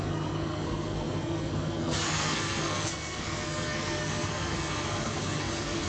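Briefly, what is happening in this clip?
Automatic industrial sewing unit running, its overlock sewing heads and belt conveyors making a steady mechanical hum. Short hisses of compressed air come from its pneumatic actuators.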